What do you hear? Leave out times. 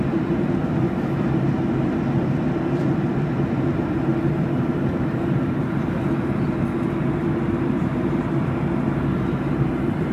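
Steady cabin noise of an airliner in flight: an even, deep rush of engine and airflow noise that holds unchanged.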